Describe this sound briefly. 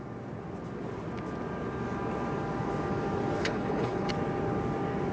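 Engine rumble growing steadily louder.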